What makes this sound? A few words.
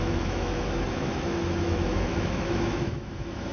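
vehicle engine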